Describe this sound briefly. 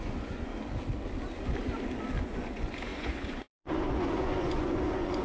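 Riding an electric mountain bike: wind buffeting the handlebar-mounted microphone and tyres rolling on the road, with a faint steady whine of the drive.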